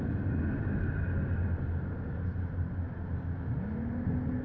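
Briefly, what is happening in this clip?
Racing jet boat engines running hard at speed.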